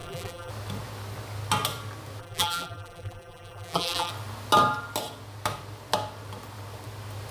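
Metal spatula stirring a watery taro stew in a metal wok, knocking and scraping against the pan about seven times with a short ring after each clank. The clanks start about one and a half seconds in and stop about a second and a half before the end, over a steady low hum.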